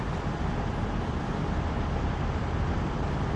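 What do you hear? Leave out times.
Steady low rumble of vehicles and road traffic, with emergency vehicles idling.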